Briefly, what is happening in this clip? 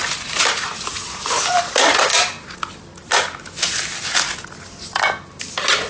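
Hands handling small toys, boxes and plastic packets on a hard floor: irregular taps, clicks and crinkling plastic as items are picked up and set down.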